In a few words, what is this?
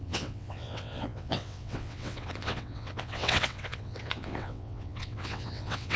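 plastic bag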